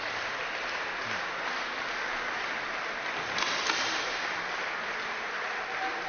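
Spectators in a shooting hall applauding and cheering, a steady hiss of crowd noise, with one sharp crack about three and a half seconds in.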